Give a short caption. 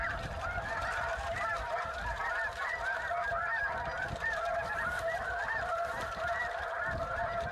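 A dense chorus of snow geese calling: many overlapping high yelping honks, unbroken throughout, with a low rumble underneath.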